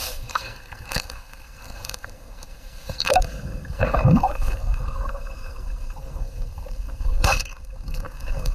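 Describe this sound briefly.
Underwater recording: a steady low rumble of moving water with a few sharp clicks and knocks from a speargun.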